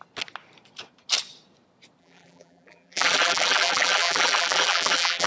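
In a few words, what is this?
pistol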